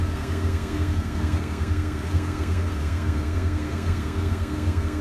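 Boat's engine running with a steady low drone over the churn of its wake.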